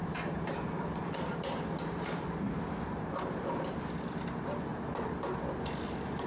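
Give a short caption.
Irregular light metallic clicks and taps of spanners working on a brass pipe union on a tractor, over a steady low hum.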